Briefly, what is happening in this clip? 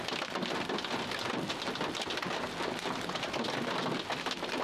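Heavy rain and large hailstones falling onto grass, soil and road: a steady, dense hiss peppered with many small impacts.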